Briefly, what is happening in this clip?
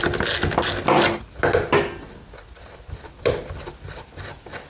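Pliers and a wrench clinking, knocking and scraping on the rear drum-brake rod and adjuster nut of a Yamaha BWS scooter, with a brake spring and loose metal parts rattling; many irregular metallic knocks.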